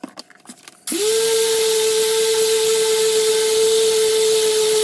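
A dual-action polisher starting about half a second in after a few handling clicks. It quickly spins up to a steady whine with a hiss as it buffs finishing polish on an aluminum plate.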